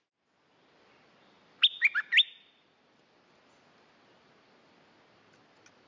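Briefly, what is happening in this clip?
Bulbul calling loudly and close.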